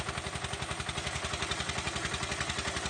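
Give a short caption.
Eicher 241 tractor's single-cylinder air-cooled diesel engine running steadily under load while it pulls a rotavator through the soil, with a fast, even knock from its firing strokes.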